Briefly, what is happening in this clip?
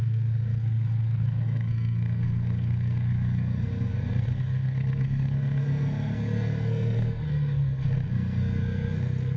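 2003 Nissan 350Z's 3.5-litre V6 engine running hard at racing speed, heard from inside the cabin. The engine note rises and falls several times.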